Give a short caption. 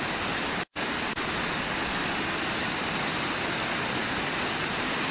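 Steady rushing of the Brooks River and falls, an even wash of water noise.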